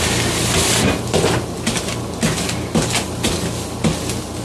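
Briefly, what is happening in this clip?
Soft, irregular pats and crackles of hands squeezing and packing crumbly flaky pie-crust dough into a firm ball.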